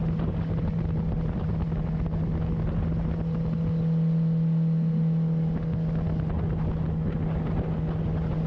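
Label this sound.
outboard motor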